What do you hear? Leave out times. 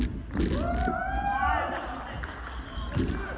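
A basketball bouncing and thudding on a hardwood gym floor during a game, with voices and a few high squeaks.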